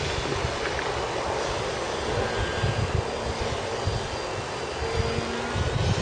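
Foam RC model airplane flying overhead, its motor and propeller giving a steady, distant buzz over a hiss of outdoor noise.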